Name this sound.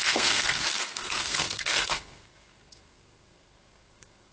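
tea sachets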